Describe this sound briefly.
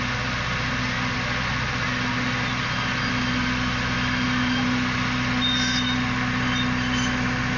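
Alishan Forest Railway DL-50 diesel locomotive running at close range with a steady engine drone.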